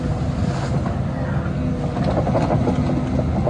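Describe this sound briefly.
Caterpillar 312 tracked excavator's diesel engine and hydraulics running steadily while it drives a mowing basket cutting weeds in a ditch.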